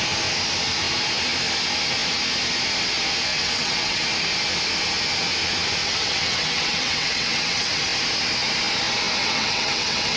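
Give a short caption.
Band sawmill blade ripping lengthwise through a mahogany beam as the log carriage feeds it past the saw: a loud, steady, high-pitched saw noise that holds without a break.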